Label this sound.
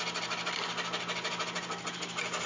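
scroll saw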